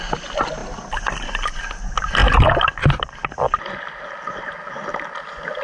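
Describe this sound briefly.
Sea water splashing and sloshing around a snorkeler at the surface.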